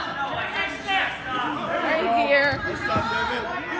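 Indistinct voices of several people talking over one another, with the echo of a large gym hall.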